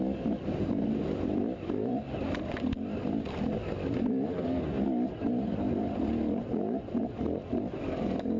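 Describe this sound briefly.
Enduro dirt bike engine heard on board, revving and pulling hard with the throttle worked up and down on rough ground, with scraping and clattering of the ride.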